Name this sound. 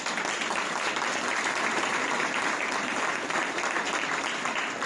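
applause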